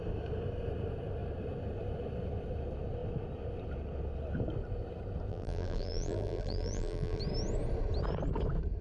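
Steady low underwater rumble with a hum. About five and a half seconds in, a bottlenose dolphin gives four short rising whistles in quick succession, followed by a short, loud rush of noise.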